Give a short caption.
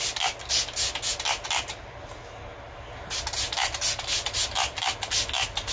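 Smashbox Primer Water face mist being pump-sprayed many times in quick succession: about twenty short hissing spritzes in three runs with pauses between.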